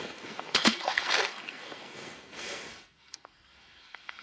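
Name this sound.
water splash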